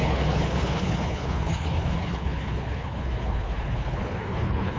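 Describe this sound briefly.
Heavy diesel articulated lorries, among them Volvo tractor units, passing close one after another: a deep engine drone with tyre and road noise that swells and fades with each truck.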